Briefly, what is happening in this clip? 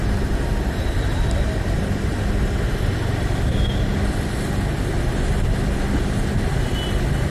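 Passenger coaches of an express train rolling slowly past on the next track, with a steady low rumble of wheels on rails. The train is slowing after an emergency chain pull.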